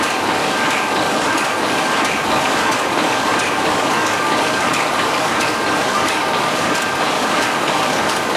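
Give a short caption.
1991 Heidelberg GTO 52 sheetfed offset printing press running: a steady, dense mechanical clatter of gears and rollers with a faint steady whine over it.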